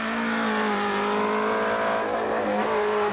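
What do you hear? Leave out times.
Rally car engines revving hard under acceleration, the pitch climbing through each gear and dropping at each shift, over and over as the cars drive past one after another.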